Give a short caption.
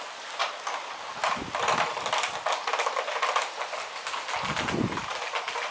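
Heavy rain falling and pattering on nearby surfaces: a steady dense crackle of drops.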